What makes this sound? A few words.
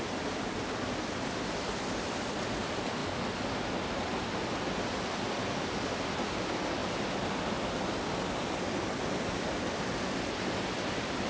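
waterfall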